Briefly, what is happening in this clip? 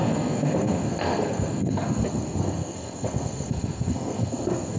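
Fireworks and firecrackers going off in a continuous string of bangs and crackling.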